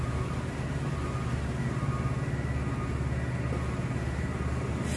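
Heavy truck's diesel engine running steadily at low revs, with a brief hiss near the end.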